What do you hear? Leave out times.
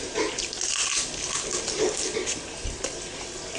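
Close-up eating sounds: fingers squishing and mixing rice with fried egg on a plate, and chewing with scattered short crunchy clicks.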